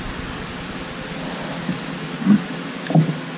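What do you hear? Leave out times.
Socket wrench turning out the grab-handle bolts in a Toyota Tacoma cab.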